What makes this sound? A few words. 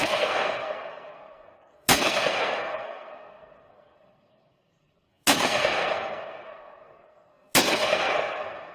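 rifle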